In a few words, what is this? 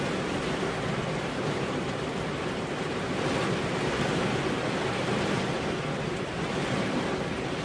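rain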